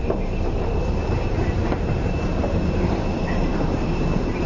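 Steady whine and rumble of a Peach Aviation jet airliner's turbines running at the gate, with a few light knocks of footsteps on the boarding stairs.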